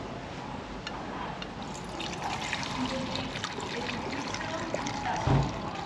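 Rakomelo being poured through a strainer into a bottle: a trickling, splashing stream of liquid that picks up about one and a half seconds in, with one dull knock a little before the end.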